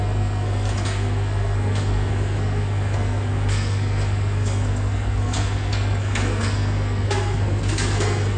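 A steady low machine hum with a string of sharp, irregular knocks and clanks over it.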